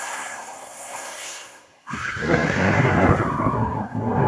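A man imitating a storm wind with his voice. Breathy hissing gusts, a brief break about two seconds in, then a louder whistling tone that glides down and back up over a rushing breath.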